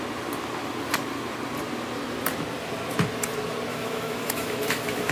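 Pink jiggly slime being poked and squeezed by hand, making small sticky clicks and pops at uneven intervals.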